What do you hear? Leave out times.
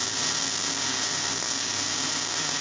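Electric arc welding on a steel tube: a continuous, steady crackling hiss as one long bead is run along the seam.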